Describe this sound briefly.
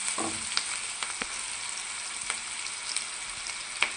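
Food sizzling in hot oil in a kadai as it is stirred, with scattered sharp clicks of the spoon against the pan.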